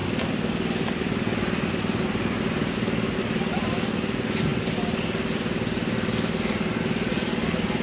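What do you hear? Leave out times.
A steady low mechanical drone that holds the same pitch throughout, with a few faint clicks.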